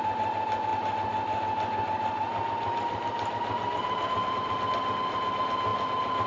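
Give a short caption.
Electric household sewing machine stitching at a steady run: a motor whine with fast needle clatter, creeping slowly up in pitch.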